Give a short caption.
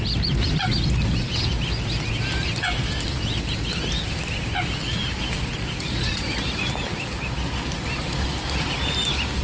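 Mute swan cygnets peeping over and over, short high chirping calls, as the brood dabbles and feeds in the water.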